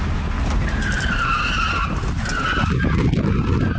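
BMW E34 520's straight-six engine running hard while its tyres squeal in bursts as the car slides through a drift, heard from inside the cabin.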